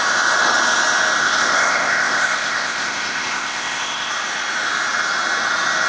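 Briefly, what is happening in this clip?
Electric paint stripper (heat gun) running continuously, its fan blowing hot air with a steady whine over the rush of air, warming a plastic radiator grille.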